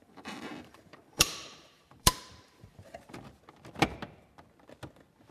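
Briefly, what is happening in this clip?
Plastic interior trim of a Volvo centre console being handled and pressed back into place around the gear lever, with scattered clicks and knocks and several sharp snaps as the frame's clips seat.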